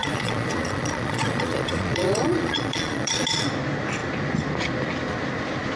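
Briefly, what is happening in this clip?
Spoon clicking and tapping against the bowl as flour is added to egg batter and stirred in.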